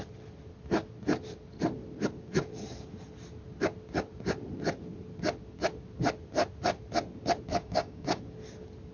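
HB graphite pencil flicking short, quick strokes across sketchbook paper, about two to three strokes a second, with a brief pause about two and a half seconds in.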